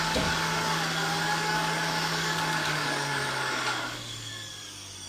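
Electric centrifugal juicer's motor running with a steady hum and whine, then switched off about three seconds in and winding down, its pitch falling as the spinning basket slows.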